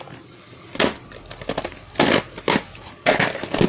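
Plastic VHS tapes and cases handled close to the microphone: a sharp knock about a second in, then a string of clacks and rustling over the last two seconds.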